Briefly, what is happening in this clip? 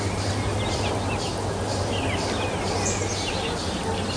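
Birds chirping faintly: many short high peeps and chirps, some falling in pitch, scattered throughout, over a low steady hum.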